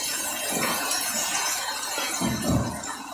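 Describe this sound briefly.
Sliced fish cake sizzling as it cooks in a wok.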